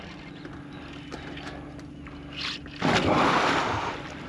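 A hooked arapaima thrashing at the water's surface makes a loud splash a little under three seconds in, lasting about a second. Under it runs a steady low hum.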